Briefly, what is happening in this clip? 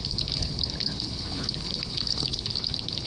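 Rounds of yeast dough deep-frying in a pan of hot oil, a steady sizzle thick with fast, irregular crackling and spitting.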